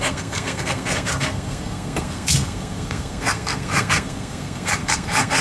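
Pencil sketching on paper: faint, short scratchy strokes in quick runs, with one sharper tap about halfway through.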